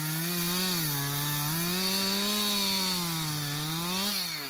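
Two-stroke chainsaw cutting through a tree stump at ground level, running at full throttle, its engine pitch dipping and recovering as the chain bites into the wood. A little past four seconds the throttle is released and the engine winds down toward idle.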